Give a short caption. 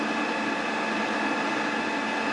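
EST Ticino ET BM 520 engine lathe running, its spindle and gearbox giving a steady mechanical whine with several held tones over a whirring hum.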